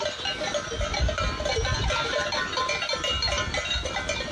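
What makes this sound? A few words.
goat herd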